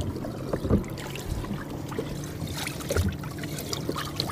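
Bass boat livewell water trickling faintly under a low steady hum, with scattered light knocks and rustles.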